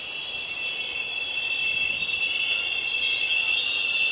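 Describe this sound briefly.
Wheels of a slow train hauled by Class 5E1 electric locomotives squealing on curved track.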